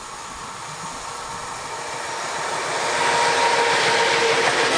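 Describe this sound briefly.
Freight train passing.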